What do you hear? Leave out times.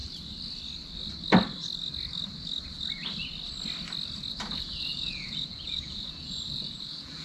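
Steady chorus of insects, a pulsing high buzz, with scattered short falling chirps and a few sharp knocks.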